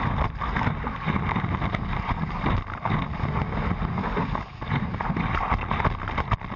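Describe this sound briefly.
Water rushing and hissing past a stand-up paddleboard riding a breaking wave, with wind buffeting the microphone in a constant low rumble.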